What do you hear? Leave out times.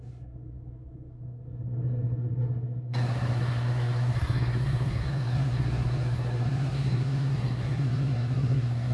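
Metra commuter trains.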